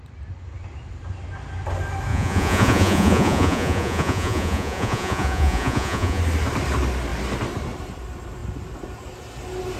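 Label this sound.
freight train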